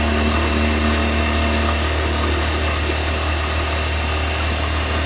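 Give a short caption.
Engine and road noise of a moving vehicle heard from inside the cabin.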